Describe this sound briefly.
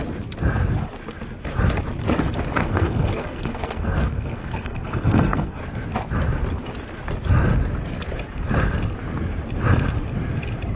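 Mountain bike, a Giant Reign full-suspension bike, ridden fast down a dirt trail: tyres on loose dirt and the frame and drivetrain rattling and knocking unevenly over bumps and landings.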